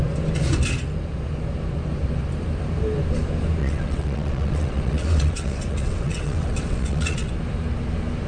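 Boeing 737-800 cockpit noise in flight: a steady low rumble of airflow and engines, with scattered sharp clicks and ticks, a cluster about half a second in and more in the second half.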